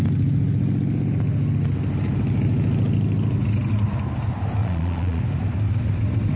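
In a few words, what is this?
motorcycle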